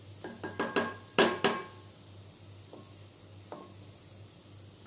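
A wooden spatula knocking and scraping against a plate as spice powders are pushed off it into a pot: a quick cluster of sharp clicks in the first two seconds, then two fainter taps.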